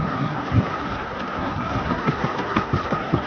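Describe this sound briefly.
A steady mechanical hum with a thin, high steady whine running through it, and a few faint light ticks.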